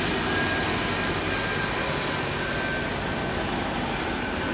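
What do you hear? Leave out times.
DB Class 218 diesel-hydraulic locomotive approaching with its engine growing steadily louder.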